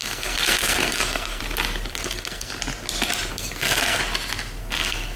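A small clear plastic bag crinkling as it is handled and pressed flat, in several irregular bursts, the loudest a little over half a second in and again about four seconds in.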